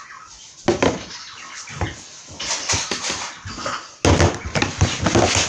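Close handling noise right at the microphone: a knock about a second in, then soft rustling, then a run of loud clicks and clatter from about four seconds in as things are moved about on the table.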